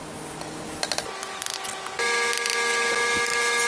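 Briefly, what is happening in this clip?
A small power tool running in spells, each at a steady whine of a different pitch, with clicking and scraping in between.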